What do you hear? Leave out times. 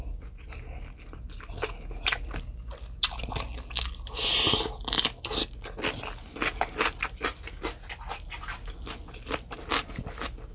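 A person eating close to the microphone.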